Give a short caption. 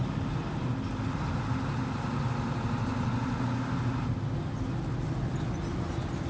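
Hino AK-series bus's diesel engine running under way, heard from inside the cabin: a steady engine drone that drifts a little in pitch with speed, mixed with road and traffic noise through the open windows.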